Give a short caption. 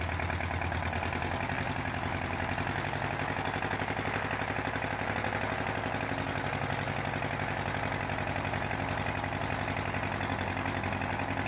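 Continental O-200 four-cylinder aircraft engine running at low rpm just after starting, propeller turning.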